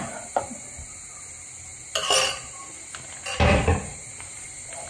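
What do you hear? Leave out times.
Non-stick tawa being lowered and shifted on the cooktop after the batter is swirled: a few metallic knocks and clanks.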